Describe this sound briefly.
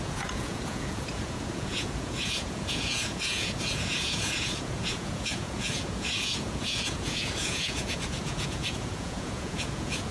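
A small soft brush rubbing copper blush onto the painted shell of a gourd, in faint brushing strokes that come in quick runs.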